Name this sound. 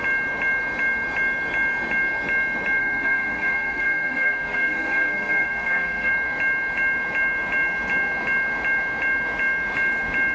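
crossing bell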